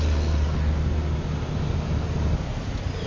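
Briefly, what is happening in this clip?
KTM Duke 200's single-cylinder engine running under heavy wind rumble, its pitch rising and falling as the bike speeds up and slows in traffic.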